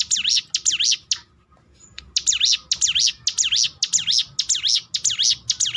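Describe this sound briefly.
Hill prinia (ciblek gunung) singing.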